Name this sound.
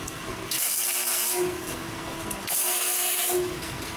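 welder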